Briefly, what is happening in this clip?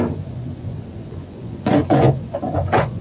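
Leaf grabbers scooping dead leaves off a hard path, with a run of short scrapes and rustles.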